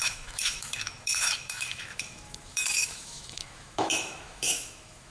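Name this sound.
spoon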